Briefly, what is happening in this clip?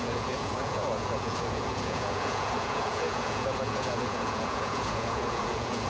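Steady background rumble and hiss, even in level throughout, with no clear speech.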